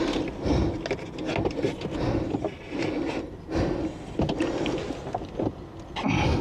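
Small clicks and rustling as a heavy battery earth cable and its terminal are handled and worked into place on a leisure battery. A louder heavy breath from the worker about five and a half seconds in.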